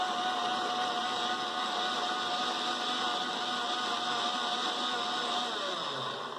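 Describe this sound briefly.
Electric mixer-grinder (Indian 'mixie') blending milk and sattu in its steel jar: a few light knocks as the jar is seated.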